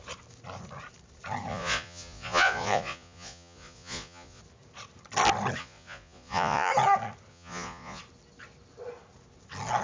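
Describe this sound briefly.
Two Brittany spaniels play-fighting.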